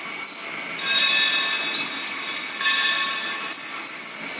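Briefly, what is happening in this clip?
SKD-600 electric split-frame pipe cutting and beveling machine running on a steel pipe, a steady machine drone with a held whine.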